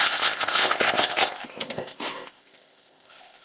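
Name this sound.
card pack wrapper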